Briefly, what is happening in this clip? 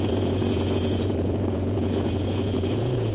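Yamaha XS650 parallel-twin engine of a vintage racing sidecar running steadily.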